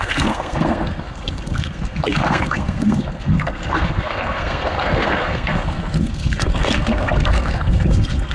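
Water splashing and lapping around a sea kayak as it is paddled, with irregular splashes. Wind rumbles on the microphone throughout.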